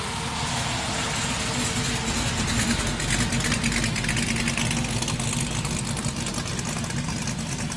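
1957 Chevrolet sedan's V8 running near idle as the car rolls slowly past; it is loudest about two and a half to four and a half seconds in, as the car passes closest, then eases off as it moves away.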